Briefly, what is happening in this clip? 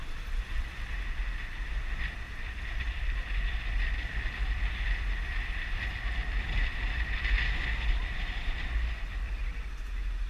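Honda 250 motorcycle on the move, its engine running under heavy wind rumble on the microphone.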